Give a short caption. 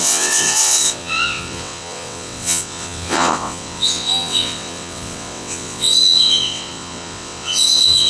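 Bald eagles calling.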